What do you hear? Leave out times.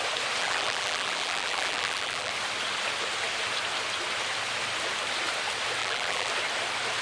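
Shallow water lapping over a shore of pebbles and small stones: a steady wash of fine splashing and trickling.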